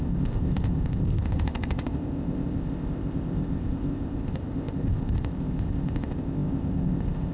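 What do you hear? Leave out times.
Car driving slowly on a snow-packed street, heard from inside: a steady low rumble of engine and tyres.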